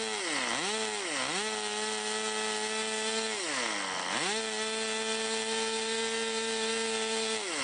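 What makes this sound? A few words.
model airplane engine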